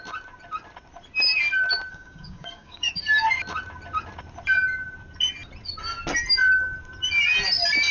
Kostrena, Croatia - swings
old swings by the beach - Nagra Ares-M
10 April 2011